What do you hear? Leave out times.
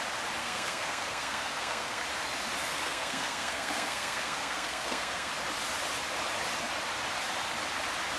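Steady, even rushing of running water, with no distinct knocks or clicks.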